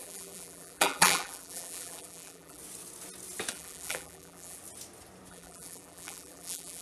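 A fork clinking against a stainless steel mixing bowl a few times, the loudest pair of clinks just over half a second in and more around three and a half seconds in, while seasoning is worked into a raw chicken.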